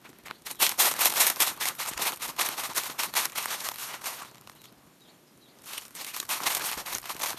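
Footsteps crunching through dry fallen leaves and twigs on a forest trail, a dense crackle that stops for about a second and a half midway, then starts again.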